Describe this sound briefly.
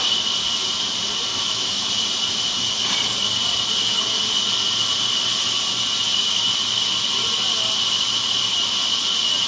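Sawmill band saw running: a loud, steady high whine that holds without let-up.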